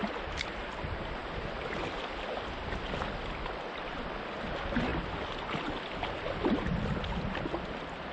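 Shallow river current flowing and gurgling over rocks, with wind rumbling on the microphone.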